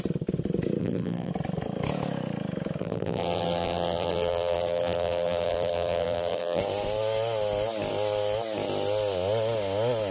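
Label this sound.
chainsaw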